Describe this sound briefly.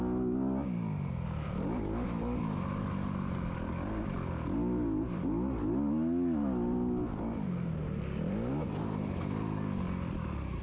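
Motocross dirt bike engine revving hard and falling off over and over.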